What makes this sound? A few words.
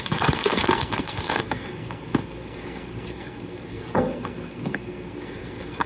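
card pack wrapper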